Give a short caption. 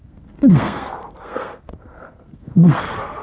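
A man's forced, grunting exhalations as he presses heavy dumbbells overhead in a seated shoulder press.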